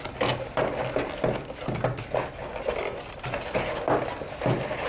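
Hands rummaging through a camera's retail box and its packaging: a run of irregular light knocks and taps as items are moved around, the sharpest a little after four seconds in.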